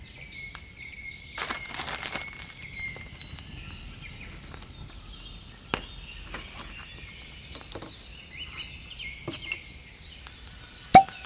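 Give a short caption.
Songbirds singing and chirping.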